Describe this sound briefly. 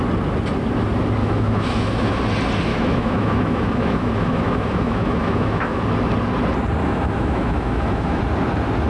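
Diesel-electric locomotive engines running steadily at idle, a loud low drone.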